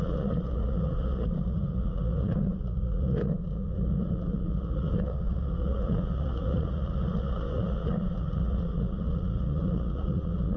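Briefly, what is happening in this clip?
Eliminator 31 XO Speedster powerboat running flat out at about 70 mph: a steady engine drone mixed with the rush of wind and water.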